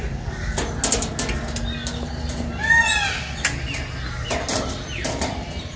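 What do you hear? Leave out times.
Knocks and rustling from a handheld camera being carried along a path, over a low steady rumble. Birds call through it.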